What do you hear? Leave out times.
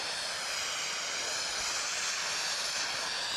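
Skis hissing and scraping over packed snow on a continuous downhill run, with wind rushing over the microphone and an occasional low thump.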